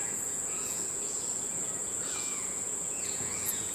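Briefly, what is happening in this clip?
A steady, high-pitched insect chorus drones throughout.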